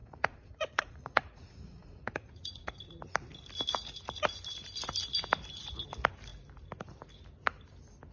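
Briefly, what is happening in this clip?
Silicone pop-it fidget toy being pressed by a capuchin monkey.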